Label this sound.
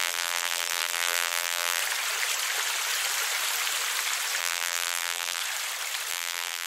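stream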